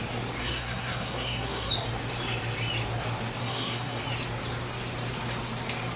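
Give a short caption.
Pet-shop room sound: a steady low hum and water noise from running fish-tank equipment.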